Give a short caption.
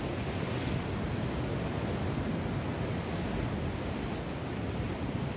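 Ocean surf breaking and washing over a coastal rock ledge: a steady, continuous rush of waves.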